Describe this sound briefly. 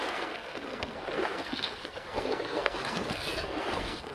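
River current flowing steadily over a shallow gravel bed, with wind gusting on the microphone as an irregular low rumble.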